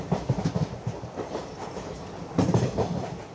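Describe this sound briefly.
Passenger train coach running along the line, its wheels rumbling steadily on the rails.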